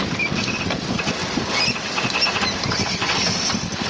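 Wind buffeting the microphone and water rushing along the hull of a heeled sailboat under way, a steady low rumble with a few short high squeaks and clicks.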